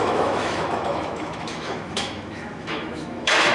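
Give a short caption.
Foundry furnace work: several sharp metal clanks.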